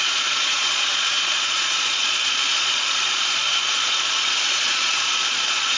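A steady, even hiss with no other distinct sound.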